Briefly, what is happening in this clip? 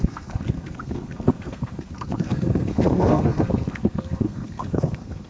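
Gusty wind buffeting the microphone, a rough low rumble that rises and falls throughout.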